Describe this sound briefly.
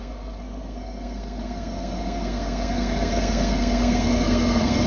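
Norfolk Southern diesel freight locomotive's multi-chime air horn sounding a long blast, a shorter one and another long blast.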